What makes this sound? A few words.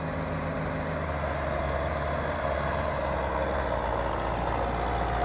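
tractor engine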